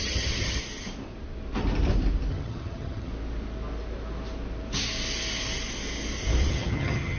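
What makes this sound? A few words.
train air brake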